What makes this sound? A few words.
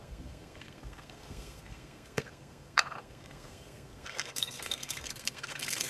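charcoal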